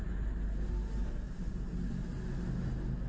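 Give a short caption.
Passenger train running, heard from on board: a loud, steady low rumble and hum.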